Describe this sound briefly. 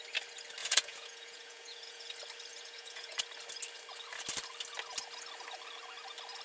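Handling sounds as a cotton towel is wrapped and tied with waxed thread at a stone countertop: a few scattered sharp taps and knocks with light rustling, over a steady faint hum.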